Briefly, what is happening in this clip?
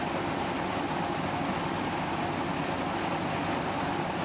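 Gold-ore processing machinery running steadily: an unbroken mechanical drone with a hiss over it.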